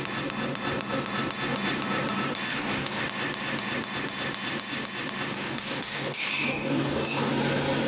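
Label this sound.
hammer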